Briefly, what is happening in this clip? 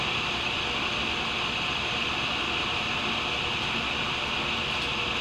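Tool and cutter grinder running steadily, its wheel grinding a carbide boring tool.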